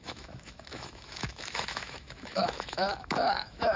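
Footsteps crunching faintly on snow-covered ground, then about two and a half seconds in a person's voice making loud wordless vocal sounds.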